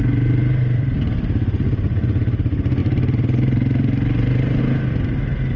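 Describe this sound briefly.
ATV (quad bike) engine running steadily while riding, with small rises and dips in its note.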